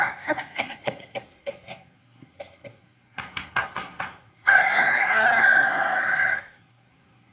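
Hen-like clucking and cackling: a loud squawk at the start, then a quick run of short clucks, then a long, loud call from about four and a half seconds in lasting about two seconds. It is the cackle a hen gives after laying an egg.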